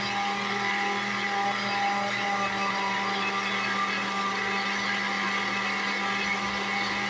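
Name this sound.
blender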